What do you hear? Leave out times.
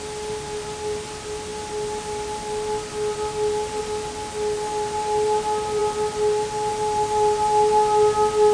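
Tibetan singing bowl rubbed around its rim with a mallet.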